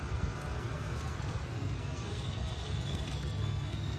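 Steady low rumble of street background noise, like passing traffic.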